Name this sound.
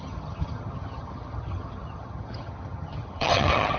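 shotgun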